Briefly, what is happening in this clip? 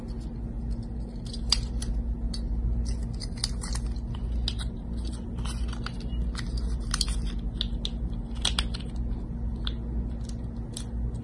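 Plastic parts of an Audi flip-key remote shell being handled and fitted together by hand: scattered small clicks and rustles.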